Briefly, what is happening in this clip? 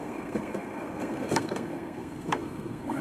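A steady low motor hum.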